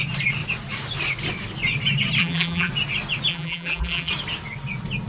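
A flock of young chickens peeping and clucking continuously in quick, high chirps, over a steady low hum.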